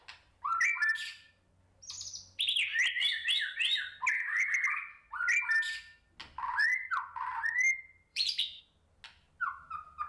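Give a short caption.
White-rumped shama singing: loud, varied whistled phrases of quick rising and falling notes.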